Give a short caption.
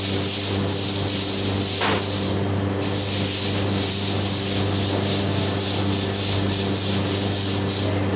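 Continuous scratchy scrubbing over the steady hum of commercial kitchen machinery.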